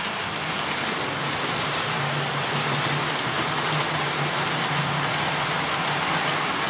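OO gauge model train running along the layout track: a steady rolling hiss of wheels on rails with a low, even hum underneath.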